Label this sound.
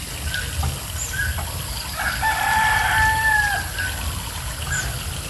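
rooster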